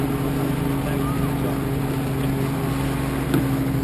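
Tender motorboat's engine idling at a steady pitch, with a couple of brief knocks.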